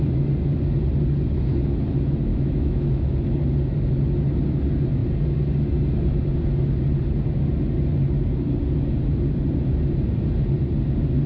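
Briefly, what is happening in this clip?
Steady cabin noise inside an Airbus A320neo on descent: a constant low engine drone and airflow rumble.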